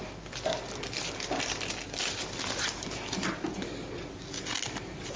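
Pokémon trading cards being handled by hand: faint, irregular rustling and light crinkling with small clicks of cards sliding and tapping together.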